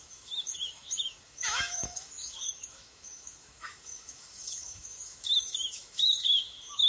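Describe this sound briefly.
Small birds chirping: short, high chirps repeated throughout.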